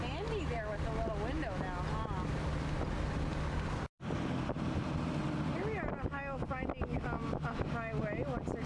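A 1934 Packard driving on the road, heard from inside the cabin: a steady engine hum with road noise and wind on the microphone, and indistinct voices over it. The sound drops out for a split second about halfway through.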